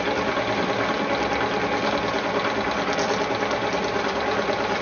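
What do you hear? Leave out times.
Wilesco D22 model steam engine running steadily, turning belt-driven line shafts and pulleys with a continuous mechanical running sound.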